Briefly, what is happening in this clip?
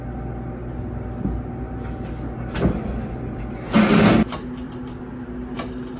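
A steady low hum with faint steady tones.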